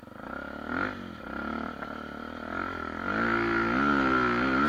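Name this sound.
motorcycle engine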